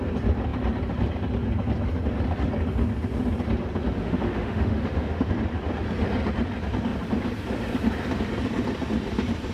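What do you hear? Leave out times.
Metre-gauge Ferrovia Mesolcinese train running along the line, heard from inside its rear cab: a steady low rumble of wheels on rail with scattered sharp clicks and knocks.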